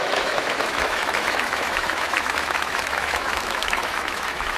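A crowd of schoolchildren and adults applauding, many hands clapping together, slowly easing off toward the end.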